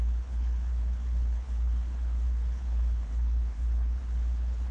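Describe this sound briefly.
Steady, loud deep rumble of the tank's water and rising air bubbles, with frequent brief dips in level.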